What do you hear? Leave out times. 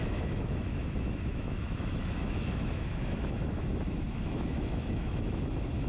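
Electric metre-gauge train of the Lucerne–Engelberg line heard from on board as it runs out of a station: a steady low rumble of wheels and running gear with faint steady tones above it.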